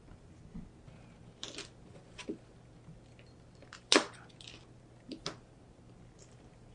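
Hand-stitching a leather strap with needle and thread: scattered short rustles and scrapes as the thread is drawn through the leather and the strap is handled, with one sharper, louder click about halfway through.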